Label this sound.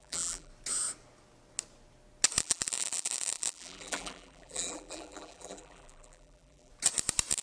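MIG welder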